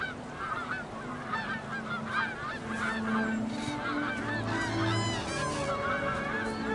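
A large flock of birds calling together, many short overlapping calls at once, growing louder about three seconds in.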